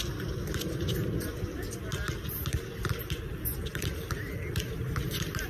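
Basketballs bouncing on an outdoor court: irregular sharp thumps, about two a second, over a steady low rumble.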